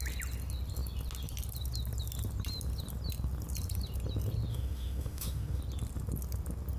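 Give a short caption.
Thin split firewood burning in a small stainless steel folding fire grill, crackling quietly with sharp irregular snaps. A bird gives a few short whistled calls in the background.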